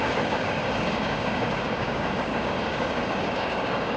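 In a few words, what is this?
diesel locomotive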